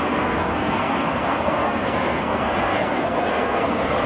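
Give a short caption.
Jet engines of an American Airlines Boeing 777-200ER on final approach, a steady loud rushing noise as the twin-engine airliner passes low toward touchdown.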